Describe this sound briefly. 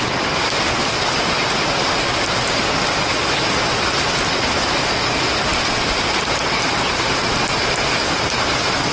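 Steady rain falling, an even hiss with a few faint clicks scattered through it.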